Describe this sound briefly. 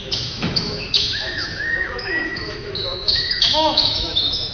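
A basketball being dribbled on a hardwood gym floor, its bounces sounding as sharp repeated thuds. Short high squeaks come from players' sneakers, mixed with players' voices calling out.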